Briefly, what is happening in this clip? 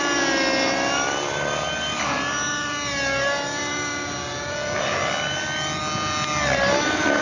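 Align T-Rex 600 Nitro RC helicopter in aerobatic flight, its two-stroke nitro glow engine and rotor running at high revs.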